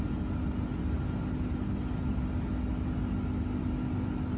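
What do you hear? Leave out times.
Cabin sound of an electric city bus.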